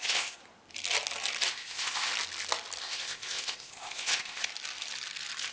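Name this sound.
plastic bag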